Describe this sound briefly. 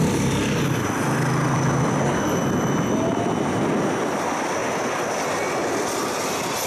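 Siemens Combino low-floor tram running on street track, heard from on board: a steady rumble of wheels on rail with thin, high wheel squeal.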